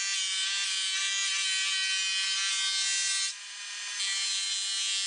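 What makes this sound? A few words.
planer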